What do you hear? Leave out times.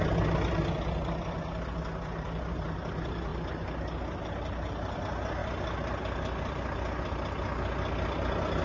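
Volvo FH13 420 tractor unit's 13-litre straight-six diesel idling steadily. It is heard first from inside the cab.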